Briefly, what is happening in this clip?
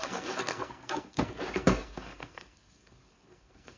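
Cardboard box of a table easel being handled and turned over in the hands: rustling and scraping in four short spells.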